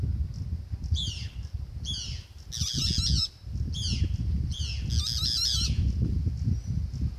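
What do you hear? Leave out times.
A bird calling over and over at a cat in the tree.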